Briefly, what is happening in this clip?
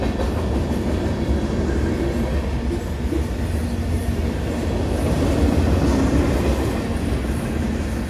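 Freight cars of a manifest train rolling past at a grade crossing.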